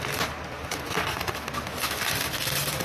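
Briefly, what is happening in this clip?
A plastic courier mailer and bubble wrap being handled and cut open with a box cutter: irregular crinkling, rustling and tearing of plastic film, with sharp crackles throughout.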